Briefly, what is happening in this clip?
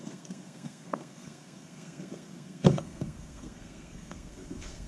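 Scattered light clicks and knocks from hands working a fuel pump module into its fuel tank opening.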